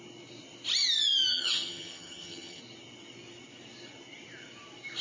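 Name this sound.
hawk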